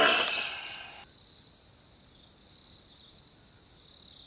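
Crickets chirring steadily in the background. About the first second is covered by a louder, short rustling noise that fades out.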